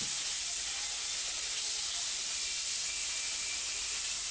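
Food frying in a pan: a steady sizzle.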